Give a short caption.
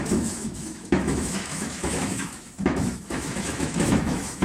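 Hammer striking a large toughened glass pane.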